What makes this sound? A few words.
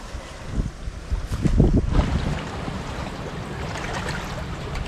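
wind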